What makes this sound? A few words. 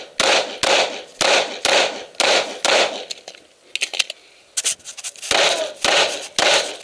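pistol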